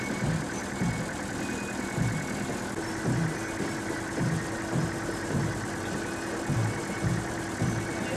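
Tractor engine running steadily at low revs, with an uneven low chugging.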